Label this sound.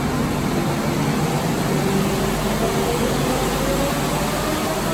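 light rail train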